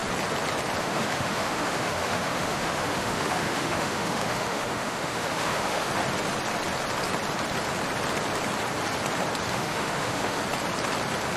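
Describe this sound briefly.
Steady rain falling, an even wash of many drops with no single impacts standing out.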